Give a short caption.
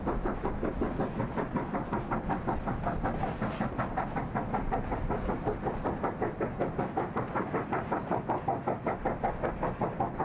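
China Railways JS class 2-8-2 steam locomotive working under steam with a train of mine wagons, its exhaust beats coming in a fast, steady rhythm.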